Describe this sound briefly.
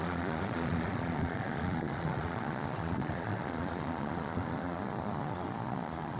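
Jet engine noise of an Antonov An-72 on landing approach.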